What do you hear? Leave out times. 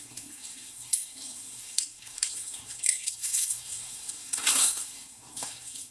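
Kitchenware clinking and knocking irregularly as hands handle food in a dish at a kitchen counter, with a couple of brief wet, splashy noises.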